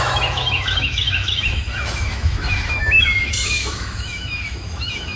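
Birds chirping faintly, a run of short repeated notes, over a steady low rumble.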